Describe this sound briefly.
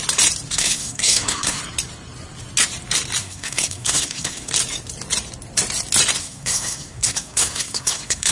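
Rapid, irregular clinks and scrapes of hard objects knocking together.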